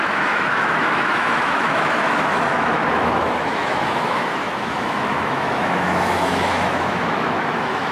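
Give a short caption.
Road traffic noise.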